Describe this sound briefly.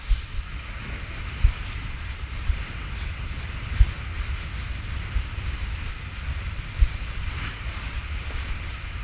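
Wind buffeting the microphone in a low rumble over the steady hiss of water spraying off a kiteboard planing across chop.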